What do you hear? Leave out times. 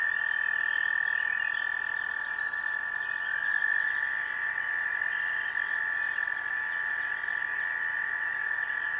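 A chorus of frogs: several long, steady, high trills overlapping, with one voice joining or dropping out now and then.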